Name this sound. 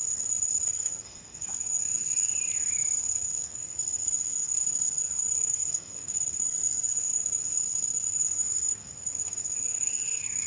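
insects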